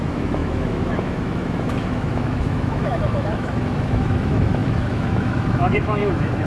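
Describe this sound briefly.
Street traffic ambience: a steady hum of car engines from slow, queued traffic, with indistinct voices of passers-by.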